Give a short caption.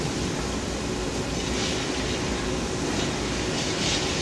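Heavy demolition machinery running steadily.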